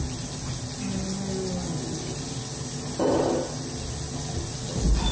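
Bathroom sink faucet running steadily into the basin, with a short louder noise about three seconds in.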